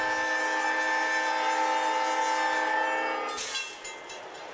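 MP15DC locomotive's air horn holding one long, steady multi-note chord as a warning, which cuts off sharply about three and a half seconds in. After it, only the quieter running noise of the train rolling along the rails is left.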